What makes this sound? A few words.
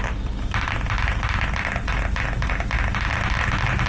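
mechanical keyboard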